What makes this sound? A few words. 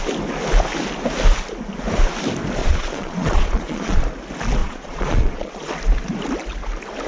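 wading footsteps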